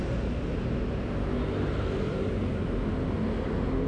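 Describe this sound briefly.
Steady road traffic noise with a nearby engine running.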